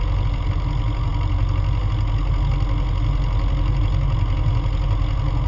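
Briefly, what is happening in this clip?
The Cessna 150M's four-cylinder air-cooled Continental O-200 engine and propeller running at low taxi power, a steady low drone.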